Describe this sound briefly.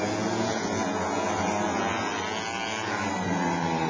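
Several junior speedway motorcycles racing on a dirt track: their single-cylinder engines rev hard, and the overlapping engine notes fall and rise as the bikes slide through the turns and power out again.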